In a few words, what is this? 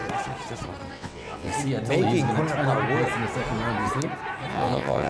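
voices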